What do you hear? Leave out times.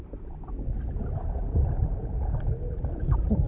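Muffled underwater pool sound picked up by a submerged camera: low water noise and bubbling from swimmers moving past, with several sharp knocks scattered through.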